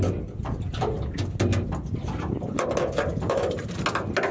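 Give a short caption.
Water slapping against a small aluminium boat's hull, with wind rumbling on the microphone and many irregular knocks and clicks.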